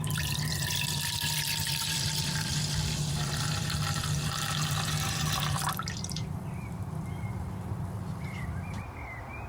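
Milk pouring in a thin stream into a nonstick pan, a faint splashing trickle that stops about five and a half seconds in. A faint low hum runs underneath.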